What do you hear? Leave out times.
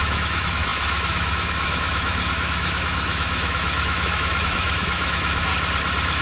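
Engine of a Bantam truck-mounted crane idling steadily.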